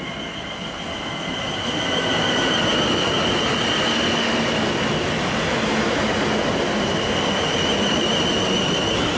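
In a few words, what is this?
electric train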